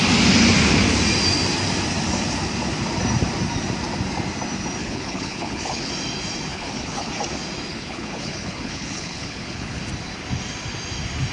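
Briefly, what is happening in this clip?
Koleje Śląskie electric multiple unit running in along the platform, its wheels rumbling on the rails. The noise swells as the train passes close.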